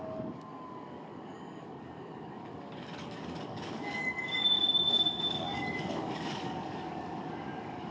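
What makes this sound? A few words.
tram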